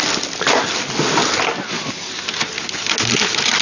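Wrapping paper and a plastic gift bag rustling and crinkling as presents are handled in a cardboard box, getting busier near the end as the paper starts to tear.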